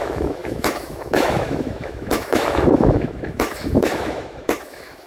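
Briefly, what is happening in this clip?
Watt Imaginator, a 19-shot 25 mm consumer firework battery, firing.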